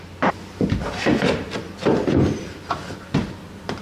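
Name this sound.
hand tool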